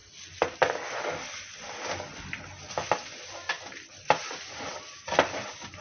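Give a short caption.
Chopped spring onions being tipped and scraped from a small glass dish into a plastic bowl of mashed potatoes by a plastic-gloved hand: soft rustling and squishing with scattered light clicks and taps.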